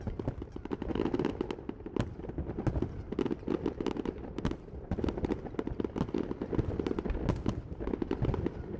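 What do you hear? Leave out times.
Aerial fireworks display: a dense barrage of shell bursts, booms and crackles, many close together and overlapping, over a continuous low rumble.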